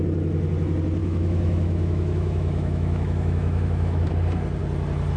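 Car engine running at a steady low hum, heard from inside the cabin while driving.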